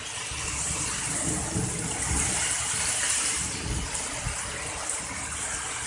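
Heavy rain pouring down steadily, an even hiss.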